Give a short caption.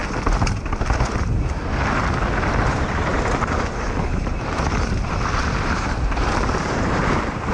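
Mountain bike riding fast down a rocky, rooty singletrack: tyres rolling over dirt and stones, with frequent sharp knocks and rattles from the bike as it strikes rocks and roots, and steady wind rushing over the camera microphone.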